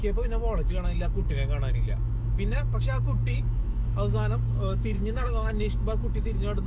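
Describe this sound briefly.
A man talking inside a moving car's cabin, over steady low road and engine rumble.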